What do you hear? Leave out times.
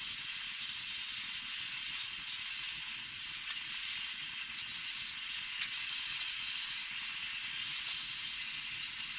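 Abrasive blasting nozzle spraying medium-grit glass media onto a steel car body shell: a steady hiss. It is thin and high for most of the stretch.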